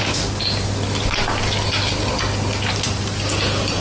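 A person chewing food with the mouth close to the microphone: faint, scattered wet clicks and smacks over a steady low hum.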